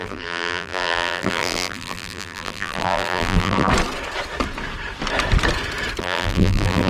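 Mountain bike riding over a rough, rocky trail: irregular knocks and rattles as the tyres and frame hit rocks and roots.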